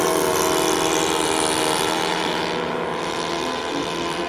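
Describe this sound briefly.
Radio-controlled model airplane's engine running as the plane takes off and climbs away; its pitch slides down as it passes and the sound fades as it flies off.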